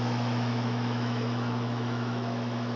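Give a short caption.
LG microwave oven running mid-cook: a steady low hum with the whir of its fan.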